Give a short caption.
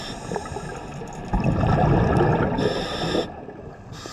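Scuba diver breathing through a regulator underwater.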